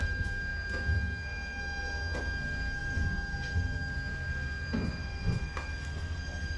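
Steady low rumble and a constant high-pitched whine from running machinery, with scattered light knocks and clicks.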